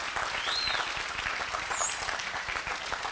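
Audience applauding: a steady patter of many hands clapping, held at a moderate level throughout.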